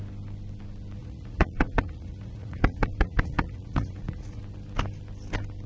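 Quick sharp knocking on a door, over a steady low hum. Three raps come about one and a half seconds in, a faster run of five follows a second later, then a few scattered knocks near the end.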